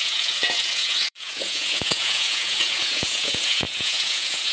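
Papaya and potato pieces sizzling in hot mustard oil in a metal kadai, with a metal spatula clinking and scraping against the pan several times in the second half. The sizzle cuts out briefly about a second in.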